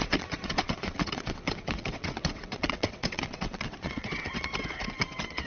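Rapid, irregular keyboard typing, many quick key clicks in a dense run. Near the end a faint high tone slides downward.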